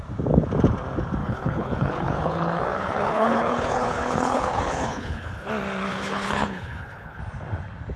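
Land Rover Defender with a swapped Mercedes OM606 inline-six turbodiesel, revved hard while driving through snow. The engine note climbs for about three seconds, dips for a moment, climbs again briefly, then falls away about six and a half seconds in, with a faint high whistle following the revs.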